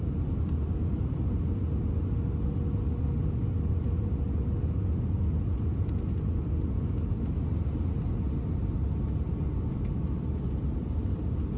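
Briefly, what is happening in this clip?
Steady low rumble of engine and airflow noise inside the cabin of an Airbus A320-232 airliner, heard from a window seat, with a faint steady hum above it.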